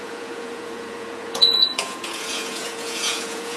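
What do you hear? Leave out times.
A steel spoon scraping and stirring jaggery syrup in a steel pan on an induction cooktop, over a steady hum.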